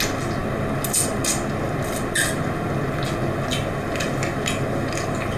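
Mukbang eating sounds from telur gulung, rolled egg on bamboo skewers: quiet chewing with scattered short clicks and smacks, over a steady low hum.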